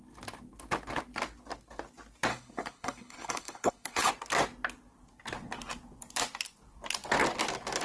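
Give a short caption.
Toy packaging handled by hand: a cardboard box opened and a clear plastic blister tray of miniature dollhouse furniture lifted out and turned over.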